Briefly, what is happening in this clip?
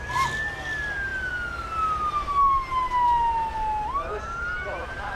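Emergency vehicle siren in a slow wail.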